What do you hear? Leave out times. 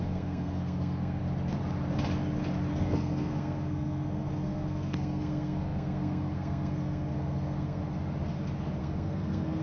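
Bus engine and road noise heard from inside the cabin, with scattered rattles.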